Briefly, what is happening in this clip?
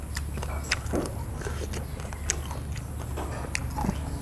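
Close-up eating: a person chewing sweet sea snail (spotted babylon) meat, with irregular crisp clicks and crunches over a steady low hum.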